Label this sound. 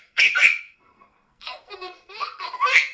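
baby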